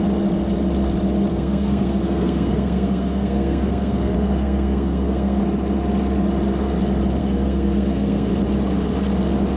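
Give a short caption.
Tractor engine running steadily while towing a New Holland 273 square baler.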